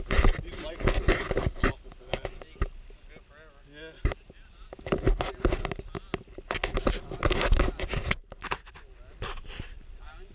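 Repeated crackling, buffeting bursts on an outdoor camera microphone, with faint, unclear voices now and then. The crackle drops away briefly near the three-quarter mark.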